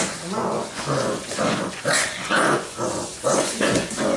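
A young puppy growling and yapping in rough play, in a rapid string of short, irregular growls and yips, two or three a second.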